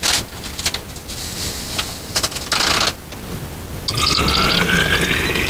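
Plastic funnel clicking into the neck of a glass swing-top bottle, then coconut wine running from the fermenter's spigot through the funnel into the bottle about three and a half seconds in, a faint trickle whose pitch rises steadily as the bottle fills.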